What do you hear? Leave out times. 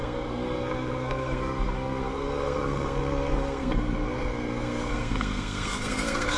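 SSR150 pit bike's single-cylinder four-stroke engine running at part throttle, heard from on the bike.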